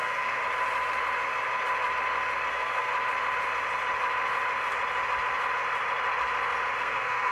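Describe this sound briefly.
Model train running along the track: a steady mechanical whir of wheels and locomotive motor, with a faint even whine.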